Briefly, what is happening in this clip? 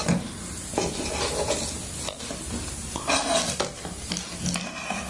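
Handling noise from a Raspberry Pi 3 board and its loose AV cable wires being picked up, turned over and moved about on a wooden desk: irregular rustles and small knocks.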